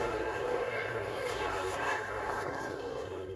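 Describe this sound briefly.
Diesel locomotive air horns sounding several notes at once.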